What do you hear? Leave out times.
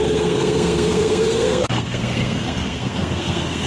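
Fire truck siren on a passing fire-truck convoy.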